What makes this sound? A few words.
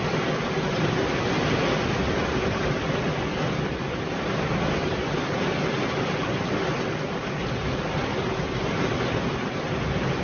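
rain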